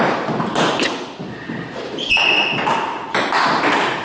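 Table-tennis rally: the ping-pong ball clicking sharply off paddles and the table, about eight hits at an uneven pace. There is a brief high squeak about two seconds in.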